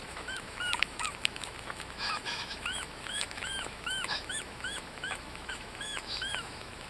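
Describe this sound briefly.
Yorkshire Terrier puppies, 18 days old, squeaking while they nurse.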